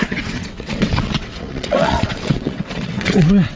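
A caver crawling through a tight rock crevice: his jacket and helmet scrape against the rock and loose stones knock and clatter in many short, irregular clicks.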